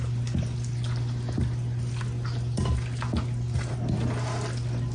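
Silicone spatula stirring shredded chicken with hot sauce and ranch dressing in a glass mixing bowl: wet stirring strokes, irregular, about one a second.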